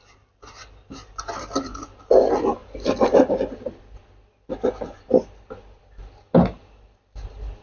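Paintbrush scrubbing an aluminium motorcycle footrest bracket in alkaline soap solution, in short uneven strokes of brushing and scraping, with a wash of liquid. A single sharp knock about six and a half seconds in is the loudest sound.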